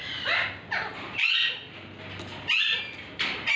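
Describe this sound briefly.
Alexandrine parakeets giving harsh squawking calls, each sweeping down in pitch. A few softer calls come first.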